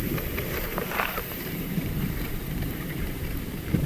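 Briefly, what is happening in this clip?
Dogsled running along a packed snow trail: a steady low rumble of the runners over the snow, with wind buffeting the microphone.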